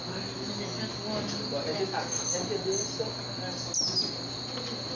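Tropical forest ambience: a steady, high insect drone, with birds calling over it: a few short high warbled notes about two seconds in, and a sharp, loud downslurred call about four seconds in.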